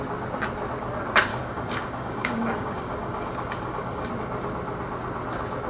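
A steady low mechanical hum, like an idling engine, with a few sharp clicks, the loudest about one and a half seconds in.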